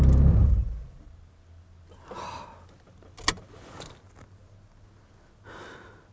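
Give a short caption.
Ferrari 430 Scuderia's V8 with a Capristo straight-pipe exhaust idling steadily, heard from inside the cabin.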